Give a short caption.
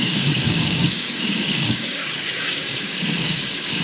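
Kitchen tap running into a stainless steel sink, the stream splashing over a gutted trout held under it while its bloodline is rinsed out. The splashing swells and fades as the fish is moved in the stream.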